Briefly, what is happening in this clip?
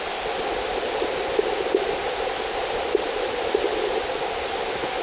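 Creek water heard faint and muffled through a submerged camera, a steady low murmur with scattered soft ticks.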